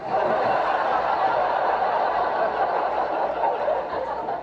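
Sitcom studio audience laughing, a sustained wave of crowd laughter following a punchline.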